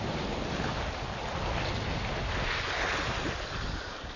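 Wind buffeting the microphone over waves washing against a rocky shore: a steady rushing noise.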